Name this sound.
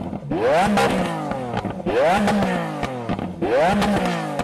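car engine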